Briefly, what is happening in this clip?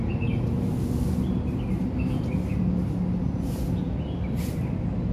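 Outdoor city-park ambience: a steady low hum of distant city traffic with small birds chirping here and there above it. A few brief hissing noises come and go.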